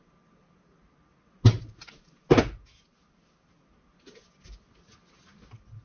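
Two sharp knocks about a second apart as the turbocharger's center housing is handled and set down on a plastic parts tray, followed by light, scattered clicks of small metal parts.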